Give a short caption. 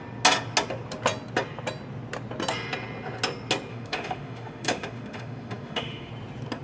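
Irregular metallic clicks and clanks from hands working the spring-loaded release handle linkage of a chiropractic table's steel frame, in two busier runs, over a steady low hum.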